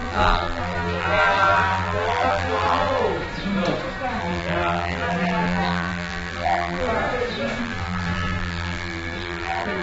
福山寺, 三星鄉天山村 - In the temple
A group of people chatting, Funeral, Rainy Day, Small village, Traffic Sound, Birdsong
Sony PCM D50+ Soundman OKM II